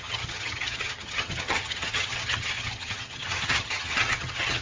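A small battery packet crinkling as it is handled and pulled open by hand: a continuous, irregular crackle with louder flurries.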